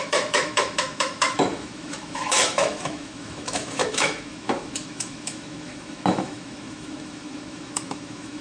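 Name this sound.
coffee grinder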